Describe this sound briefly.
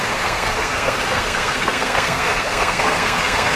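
Steady rushing of water from a tall waterfall plunging into a pool.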